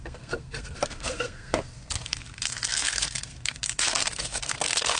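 Trading card pack wrapper crinkling and tearing as it is ripped open. A few scattered crackles at first, then dense, loud crinkling from about two seconds in.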